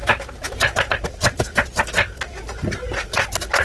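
Knife chopping an onion on a wooden cutting board: irregular knocks of the blade against the board, a few a second.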